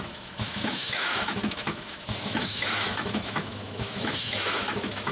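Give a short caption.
Vertical form-fill-seal bagging machine cycling.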